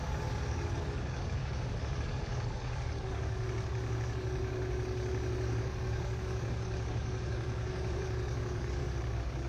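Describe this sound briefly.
Steyr 964 Turbo tractor's turbo diesel engine running steadily with a low drone, heard from inside the cab while it drives a twin-rotor hay rake. A faint whine rides over it, shifting in pitch part way through.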